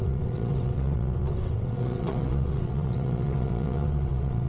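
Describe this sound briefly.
Volvo EWR150E wheeled excavator running steadily, its diesel engine and hydraulics holding an even pitch.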